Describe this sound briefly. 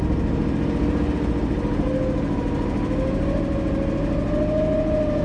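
Jeep Wrangler YJ engine running steadily while its electric winch pulls it up a sand mound.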